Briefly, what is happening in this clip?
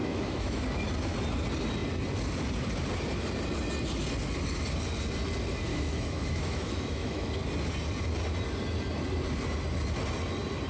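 Loaded autorack freight cars rolling past close by, with the loud, steady noise of steel wheels on rail.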